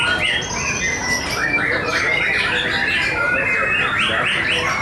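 White-rumped shamas singing: a dense, unbroken stream of quick whistled and chattering notes.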